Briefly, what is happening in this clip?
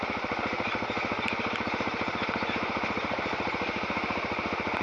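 Suzuki DR-Z400S single-cylinder four-stroke dirt bike engine running steadily on a gravel trail, under a constant hiss, with a few sharp ticks scattered through.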